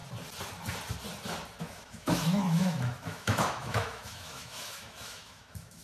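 Scuffling on a tiled floor between a beagle and a person in a chicken costume: irregular knocks and rustles, with a short, low pitched vocal sound about two and a half seconds in.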